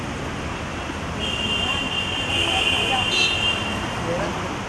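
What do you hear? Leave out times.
Steady street traffic noise with vehicle horns tooting a few times.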